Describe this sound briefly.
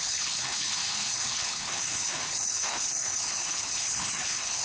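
Variable-speed power tool with a nylon brush scrubbing the old crumbling foam backing off a car headliner board, a steady rubbing, abrasive sound.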